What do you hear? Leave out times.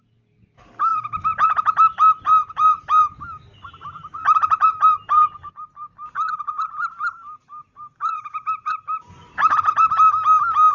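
Zebra dove cooing: repeated phrases of rapid, staccato trilling notes, some phrases much louder than others.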